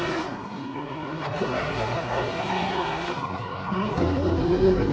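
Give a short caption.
Two drift cars tandem-drifting, their engines revving up and down with the throttle over the squeal of sliding tyres.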